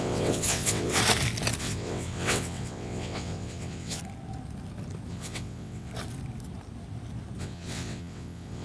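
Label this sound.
leaf litter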